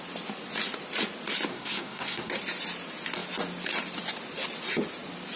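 Tarot cards being shuffled by hand: a quick, irregular run of light card slaps and flicks, a few a second, with a sharper one a little before the end.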